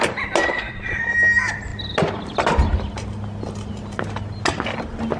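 Stunt kick scooter clattering: a string of sharp knocks and clacks as the scooter's deck and wheels strike the asphalt and a small grind box during tricks, with short stretches of wheels rolling in between.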